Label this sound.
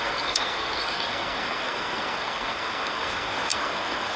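ambience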